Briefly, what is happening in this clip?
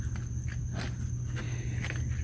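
Raccoons chewing dry pet-food kibble, a run of irregular crisp crunches and clicks.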